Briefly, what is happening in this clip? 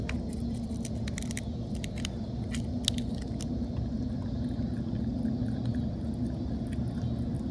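A groundhog cracking and chewing peanuts in the shell: irregular sharp crunches and clicks scattered over a steady low rumble.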